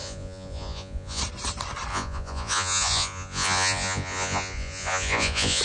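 A page of a paperback book being turned by hand: faint rustling and crinkling of paper, starting about halfway through with a sharper crackle near the middle.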